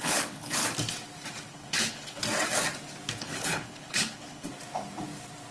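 Knife chopping fresh parsley on a plastic cutting board: short sharp chops, about two a second at first, thinning out and stopping about four and a half seconds in.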